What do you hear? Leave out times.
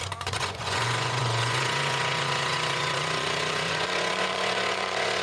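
The built V8 of a Dodge mega mud truck revving as it works through deep mud. It drops back.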